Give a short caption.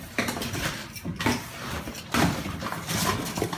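Rummaging in a cardboard shipping carton: cardboard rustling and scraping, with several sharp knocks as small boxed lights are lifted out.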